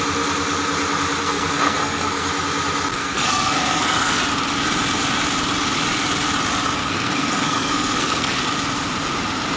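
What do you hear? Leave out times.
An engine-driven band sawmill runs steadily with a continuous mechanical drone while cutting logs.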